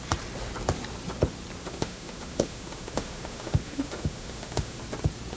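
Playing cards dealt one at a time onto a felt-covered table: faint soft taps, about two a second.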